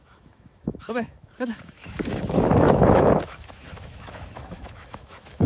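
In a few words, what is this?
wind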